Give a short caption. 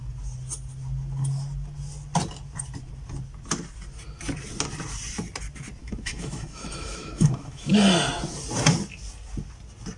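Mat board and paper rubbing and sliding against a picture frame as they are handled and fitted in, with scattered light clicks and knocks.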